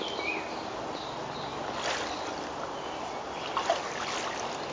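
Small woodland brook flowing, faint and steady, with a few bird chirps early on and a couple of brief rustles later.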